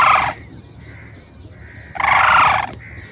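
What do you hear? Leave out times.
Sarus cranes calling as they take off and fly.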